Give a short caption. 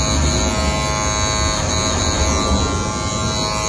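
Electric hair clippers buzzing steadily at an even pitch.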